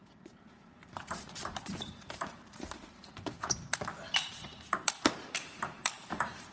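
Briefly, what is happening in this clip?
Table tennis rally.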